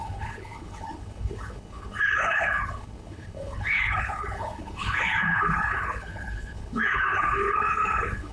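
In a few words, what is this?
cat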